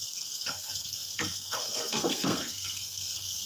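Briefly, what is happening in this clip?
Hot cooking oil left in a large wok after frying, sizzling with a steady high hiss, with a few short clicks scattered through.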